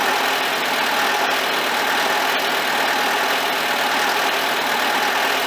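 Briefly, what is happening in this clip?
Engine-driven welder's engine running steadily at idle.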